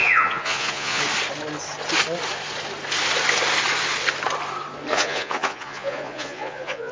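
Water splashing in two bursts, about half a second in and again around three to four seconds in, amid background voices.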